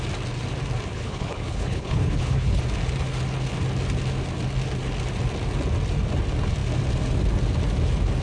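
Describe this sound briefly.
A vehicle driven fast over a rough dirt track, its engine running as a steady low hum under heavy rumbling wind and road noise on the microphone.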